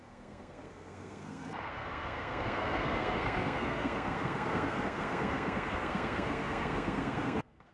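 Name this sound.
vehicle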